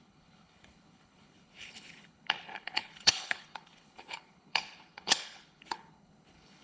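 Irregular sharp metal clicks and clinks of a ratchet, socket and torque angle gauge being fitted together and set on a connecting rod bolt, a cluster of them lasting a few seconds after a quiet start.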